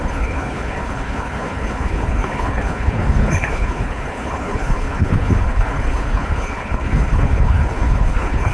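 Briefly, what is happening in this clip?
Steady low rumble of background noise with a faint steady hum, broken only by a couple of soft low thumps.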